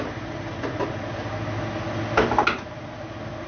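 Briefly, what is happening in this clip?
A white plastic rice paddle scraping and knocking against a metal pot as cooked rice is scooped out, with a few sharp knocks, over a steady low hum.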